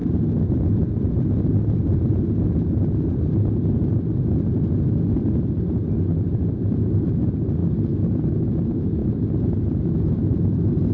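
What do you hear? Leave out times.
Boeing jet airliner's engines and airflow heard inside the cabin during the climb just after takeoff: a loud, steady low rumble.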